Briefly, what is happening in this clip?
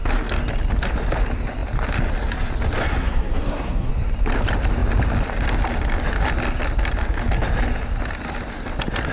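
Mountain bike rolling fast down a dirt trail: a continuous low rumble of tyres on dirt, broken all the way through by rattles and knocks from the bike over bumps.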